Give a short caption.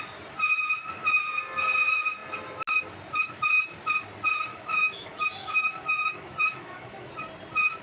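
Monkey hoist (electric construction material lift) running while its trolley goes down on the steel cable.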